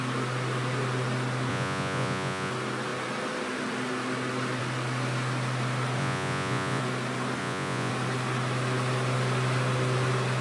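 Power Smart 26-inch cordless lawn mower's electric motor running with the blade spinning: a loud, steady hum with a whir over it, dipping briefly about three and a half seconds in.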